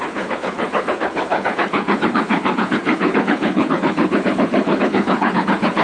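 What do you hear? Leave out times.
GWR Modified Hall No. 6989 'Wightwick Hall', a two-cylinder 4-6-0 steam locomotive, working a train with a steady rapid beat of exhaust chuffs that grows steadily louder as it approaches.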